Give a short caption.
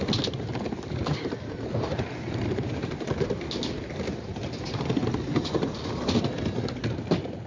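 Urethane skateboard wheels rolling and carving on a wooden mini-ramp, a steady rumble broken by occasional knocks of the board, with a crowd chattering in the background.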